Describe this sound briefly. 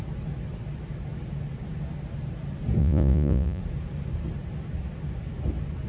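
GO Transit commuter train running along the track, a steady low rumble.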